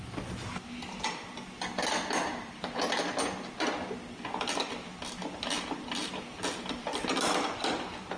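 Irregular metal-on-metal clicking and clinking as a new door hinge pin and its hardware are worked into a GM pickup's door hinge by hand. The loudest clink comes near the end.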